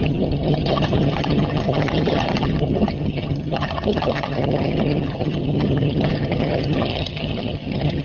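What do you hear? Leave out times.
Mountain bike riding down a rough dirt singletrack: a steady low rumble of tyres on dirt and rocks mixed with wind on the microphone, with scattered clicks and rattles from the bike over rocks, gradually getting quieter.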